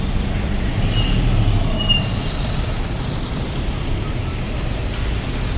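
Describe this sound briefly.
City road traffic.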